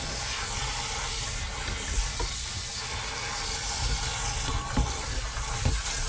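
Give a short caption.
Garden-hose spray nozzle jetting water into a motorhome's waste water tank, a loud, steady rushing spray as the grimy tank is rinsed out.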